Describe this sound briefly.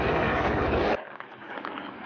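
A jet aircraft passing overhead.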